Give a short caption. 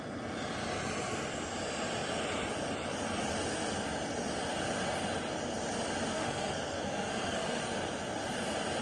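Gas blowtorch flame running steadily, a constant rushing noise, while heating a seized threaded joint at a rifle's muzzle to break its seal.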